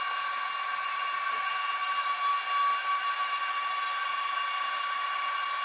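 Small high-speed CNC spindle running with a steady high-pitched whine as its fine pointed bit cuts into a copper-clad PCB blank.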